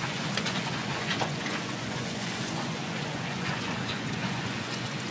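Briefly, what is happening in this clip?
Chive rice cakes sizzling and crackling in hot oil in a wide frying pan, with many small pops over a steady hiss. A low rumble runs underneath.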